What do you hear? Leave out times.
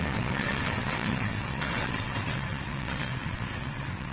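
Freight wagons rolling across a steel truss railway bridge: a low, steady rumble with wheel clatter on the rails.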